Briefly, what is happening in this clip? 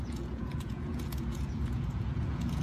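A motor running.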